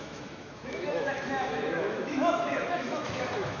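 Men's voices calling out during a grappling bout, starting about a second in; words shouted from the side of the mat.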